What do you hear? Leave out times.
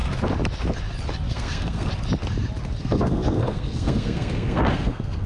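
A pony galloping on turf, its hoofbeats thudding under steady wind rumble on the rider-worn microphone.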